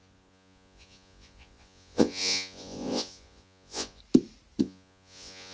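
Handling noise from a phone and hands close to the microphone: a few light taps, then four sharp knocks between about two and five seconds in, with rustling between them and a softer rustle near the end.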